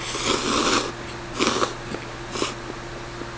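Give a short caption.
A person slurping instant cup noodles off chopsticks: four slurps.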